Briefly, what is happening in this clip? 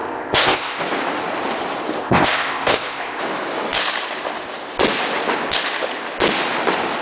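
Aerial fireworks going off.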